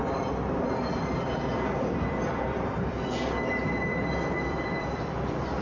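NYC Subway Budd R32 cars rolling through the yard on a shunting move, wheels running on the rails with a steady rumble. A thin, high wheel squeal rides over it and grows stronger midway.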